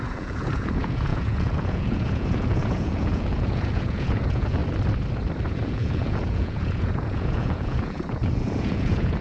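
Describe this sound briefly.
Wind rushing over the camera microphone, with the rumble of a mountain bike's tyres on a dirt trail, as it rides downhill at speed.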